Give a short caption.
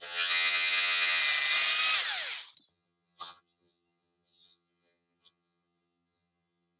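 Cordless drill boring a pilot hole through thin wooden frame battens in two steady runs.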